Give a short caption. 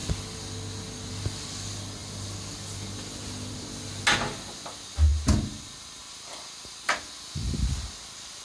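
HLC Dauntless high-level toilet cistern refilling after a flush, a steady hiss of water through its valve, with a few sharp knocks along the way.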